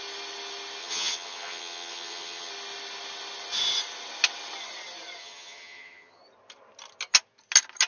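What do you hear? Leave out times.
MiniMax sliding-table circular saw switched on and running steadily, with a few short louder moments as the blade cuts through a wooden board.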